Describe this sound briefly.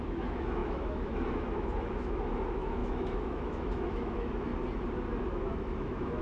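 Driverless metro train running, heard from inside the carriage as a steady, even rolling noise that stays mostly low in pitch.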